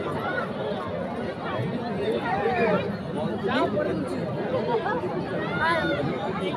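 Many people talking at once close by: a steady babble of overlapping conversation voices.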